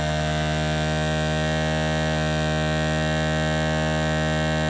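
Loud, steady low buzzing hum: one unchanging tone with a long stack of overtones.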